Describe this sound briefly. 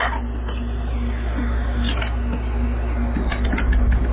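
Two metal scrapers chopping and scraping an ice cream mixture on a steel cold plate, with quick irregular metal taps and clicks as the blades strike the plate.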